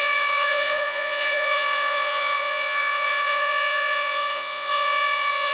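Dremel rotary tool in a 335 plunge router base, mounted under a router table, running at a steady high whine while a wood strip is fed past the piloted profile bit, routing its edge.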